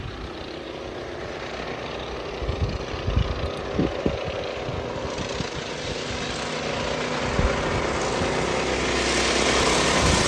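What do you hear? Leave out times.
Go kart's Predator 212cc Ghost single-cylinder four-stroke racing engine running at speed as the kart approaches.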